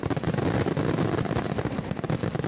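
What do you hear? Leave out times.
Fireworks display of aerial shells bursting in a rapid, continuous barrage of bangs.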